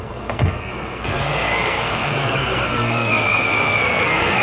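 Cordless drill driving a wood screw into a clamped wooden joint. A click sounds about half a second in, then the drill motor runs for about three and a half seconds with its pitch slowly falling, and stops abruptly near the end.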